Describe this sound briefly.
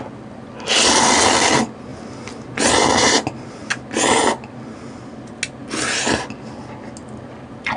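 Close-miked eating sounds: a person chewing and slurping instant cup noodles in short bursts with pauses between them.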